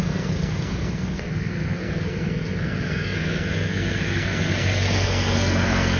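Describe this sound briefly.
Low, steady rumble of a running motor-vehicle engine, with a faint hum above it.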